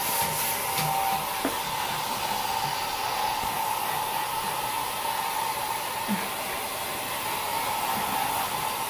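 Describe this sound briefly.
Hand-held electric hair dryer running steadily close to a wet dog's coat: an even rush of air with a steady motor whine.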